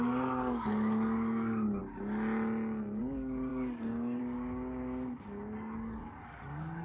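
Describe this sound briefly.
Car engine revving hard while its tires squeal and skid through a drift run.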